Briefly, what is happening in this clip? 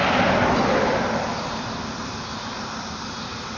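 A vehicle passes on the road.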